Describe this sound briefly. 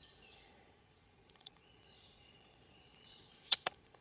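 A few sharp clicks and taps from a plastic squeeze bottle of barbecue sauce and the metal plate beneath it.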